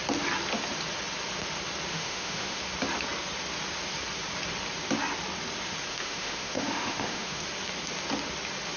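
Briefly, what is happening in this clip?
Boondi, small gram-flour batter droplets, deep-frying in oil in a pan: a steady sizzle, with irregular clicks and knocks of a slotted spoon stirring against the pan.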